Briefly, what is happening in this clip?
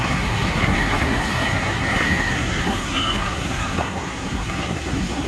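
Motorcycle engine running under way with wind rush on a helmet-mounted microphone.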